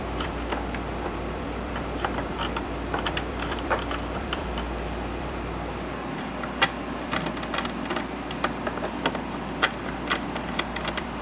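Scattered small clicks and taps of plastic terminal connectors and cable lugs being handled and fitted on a power inverter, busier in the second half, over a steady low hum.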